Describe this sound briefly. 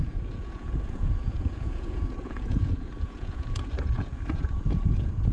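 Wind buffeting the microphone of a handlebar-mounted action camera over the rumble and rattle of an electric mountain bike rolling down a rough dirt singletrack.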